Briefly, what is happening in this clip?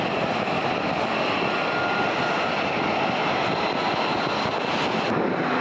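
Military jet engines running on a flight line.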